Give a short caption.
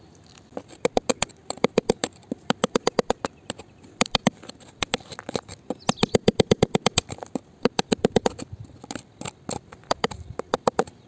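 Metal digging tool picking and tapping at rock around a crystal.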